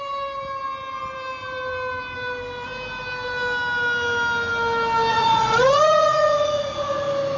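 Fire engine siren winding slowly down in pitch, then swooping sharply back up about five and a half seconds in and starting to fall again. It is loudest as the truck passes close by.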